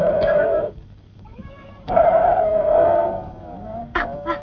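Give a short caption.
Goats bleating: two long bleats.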